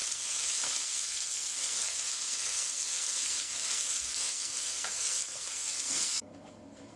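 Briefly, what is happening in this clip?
Green beans sizzling in a frying pan, a steady hiss with scattered clicks.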